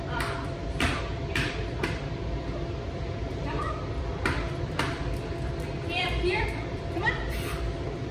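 Hands clapping to call a dog in: a quick run of about five claps, then two more a little after four seconds in. High-pitched coaxing calls follow near the end.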